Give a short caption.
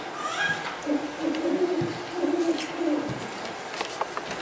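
Low cooing calls, bird-like.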